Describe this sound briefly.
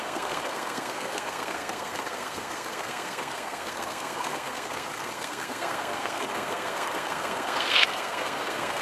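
Steady rushing of flowing river water, with a few brief sharp ticks or splashes.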